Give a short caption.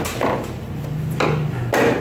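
Plastic clips of an LG Dual Inverter split air-conditioner indoor unit's lower cover snapping loose as the cover is pried off. There are about five sharp snaps.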